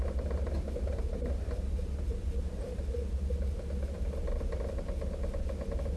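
Steady low rumble with a constant hum inside the cockpit of a stopped race car.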